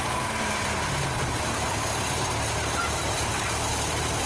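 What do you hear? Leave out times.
Diesel engines of large four-wheel-drive farm tractors running steadily at low revs as the tractors creep forward.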